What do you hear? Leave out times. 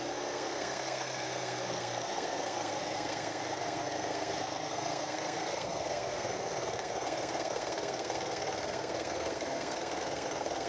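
Kawasaki KLR650's single-cylinder four-stroke engine running while riding, its pitch rising and falling several times with throttle and gear changes, over steady wind and road noise.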